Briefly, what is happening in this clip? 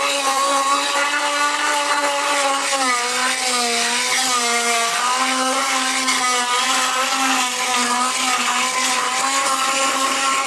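Chicago Electric oscillating multi-tool with a carbide tile and masonry blade, running steadily and grinding away thick mortar on an old floor tile. It gives a continuous buzz whose pitch wavers slightly as the blade is pressed into the mortar, over a gritty scraping hiss.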